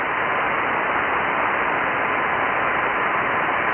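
Steady single-sideband receiver hiss with no top end, as heard through a narrow radio filter, and a faint steady tone under it. It is the Icom IC-756PRO III's receive audio fed straight into the mixer rather than through a speaker.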